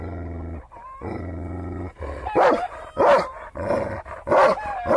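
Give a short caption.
A large Aksaray Malaklı shepherd dog barking.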